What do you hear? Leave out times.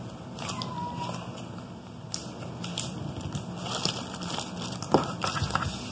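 Plastic wrapping crinkling and rustling as it is handled.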